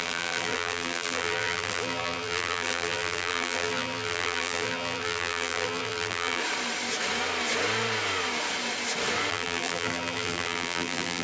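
2004 Toyota Corolla's 1.8 L 1ZZ-FE four-cylinder engine being revved again and again, about once a second, each blip rising and falling in pitch. It runs with no rod knock now that its worn connecting rod bearings have been replaced.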